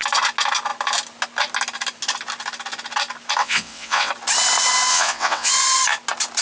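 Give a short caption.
Cordless drill run in short, stop-start bursts on screws in a bamboo pegboard panel, with sharp clicks of metal and wood between the bursts.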